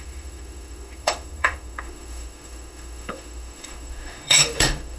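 Cooked crumbled sausage scraped with a spoon from a glass bowl into a skillet of rice and tomatoes, with soft squishing and a few light taps, then two sharp knocks about four and a half seconds in.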